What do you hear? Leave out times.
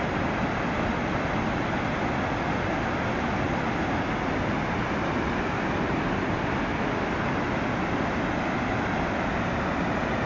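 Ruacana Falls on the Cunene River in full flow.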